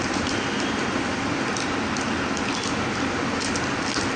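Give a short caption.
Crinkling of a small plastic snack packet as a child handles it, with scattered crackles here and there.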